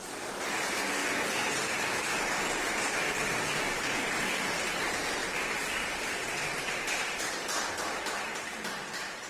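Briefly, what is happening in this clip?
Audience applauding after a choir piece.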